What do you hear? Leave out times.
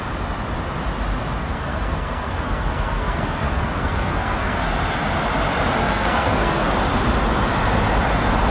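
Road traffic.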